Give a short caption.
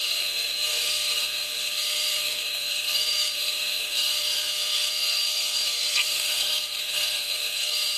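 Belt-and-disc sander running with a steady high-pitched whine while a small triangular mounting piece is sanded on the disc.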